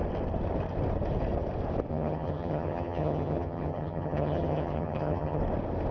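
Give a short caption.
Side-by-side UTV engine running with a steady low drone while driving up a rocky dirt trail, with constant rumble from the tyres and chassis over the stones.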